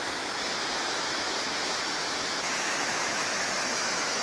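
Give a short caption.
A fast, shallow mountain river rushing over rocks and small rapids: a steady, even rush of water.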